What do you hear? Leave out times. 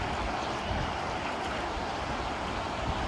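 The Ganga flowing fast over rocks: a steady rushing of river water.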